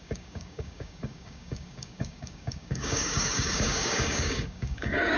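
Fingertips tapping the under-arm point of EFT tapping on the side of the ribs, through a knit sweater: faint quick taps about four a second. About two and a half seconds in comes a long breath in, and near the end a sighing breath out.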